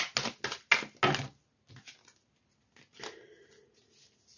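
Oracle cards being shuffled and handled: a quick run of about half a dozen short papery strokes in the first second and a half.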